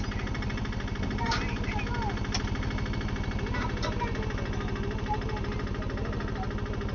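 An engine running at a steady idle with a fast, even pulse, with voices in the background and a few sharp clicks about one, two and three and a half seconds in.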